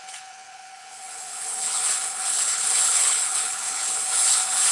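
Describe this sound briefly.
Hall and Brown No. 2 36-inch bandsaw started for the first time, its three-phase motor run from a variable frequency drive.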